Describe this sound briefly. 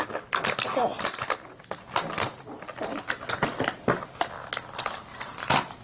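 Plastic and cardboard toy packaging being handled and crinkled.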